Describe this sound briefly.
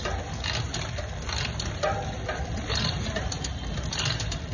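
Road bike drivetrain in a work stand: the chain runs over the cassette and the Shimano Ultegra Di2 8050 rear derailleur pulleys as the rear wheel spins, with irregular light ticking over a low hum. The freshly adjusted derailleur no longer skips and runs very smoothly, with only a slight rub left at one spot.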